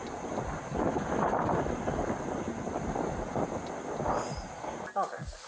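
Wind buffeting and rubbing on a body-worn camera's microphone: a dense, uneven rumble and crackle with no steady tone, with faint muffled voices under it.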